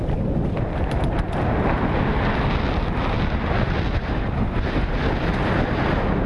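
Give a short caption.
Wind buffeting a helmet-mounted camera's microphone during a mountain bike ride on a dirt singletrack, with tyre and trail rattle underneath.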